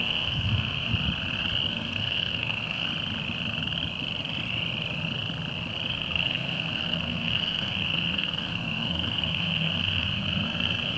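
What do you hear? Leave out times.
A dense, continuous chorus of spring peepers: many high, short peeps rising in pitch, overlapping into one steady shrill sound.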